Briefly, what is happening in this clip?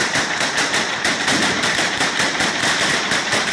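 A batteria, a chain of firecrackers strung along a line of poles, going off in rapid succession.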